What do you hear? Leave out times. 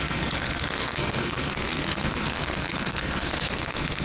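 Steady, dense patter of rain on a surface, thick with small crackling clicks.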